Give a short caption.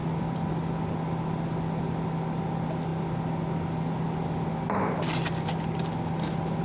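Sauce ingredients spooned and poured into a ceramic bowl with a wooden spoon: a few sharp knocks of the spoon and bottles against the bowl and countertop.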